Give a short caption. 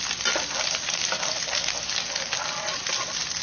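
Egg-and-vegetable patties frying in oil in a nonstick pan: a steady sizzle with scattered sharp crackles and pops, while a metal turner now and then pushes at the batter against the pan.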